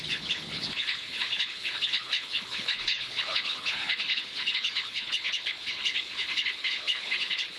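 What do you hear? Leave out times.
Steady outdoor nature ambience: a dense chorus of animal calls, pulsing rapidly and without a break.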